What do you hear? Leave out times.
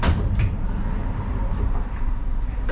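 Siemens Combino tram running with a steady low rumble, its traction motor whine gliding down in pitch as it slows for a stop.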